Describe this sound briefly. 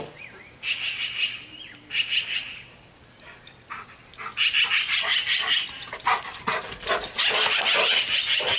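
Magpies giving harsh, rapid rattling chatter in several loud bouts with short gaps between them: alarm and mobbing calls at a dog that has flushed their young.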